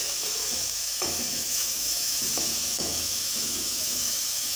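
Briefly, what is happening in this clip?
Cubed chicken sizzling steadily in hot oil in an aluminium karahi, with a few light taps and scrapes of a metal spoon stirring it.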